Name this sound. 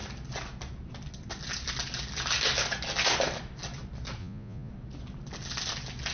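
card pack wrapper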